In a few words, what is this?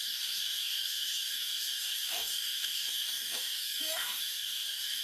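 insects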